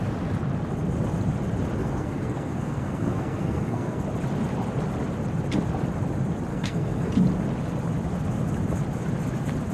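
Steady coastal wind and surf noise, with three or four brief high clicks about halfway through and later.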